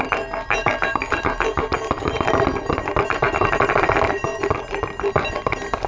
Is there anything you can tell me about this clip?
Sound effects > Objects / House appliances
A chinese health balls box shaking and chiming.